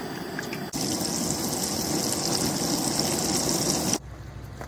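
Breaded trout fillets sizzling in hot oil in a cast-iron skillet. The frying is louder from about a second in and cuts off abruptly about four seconds in.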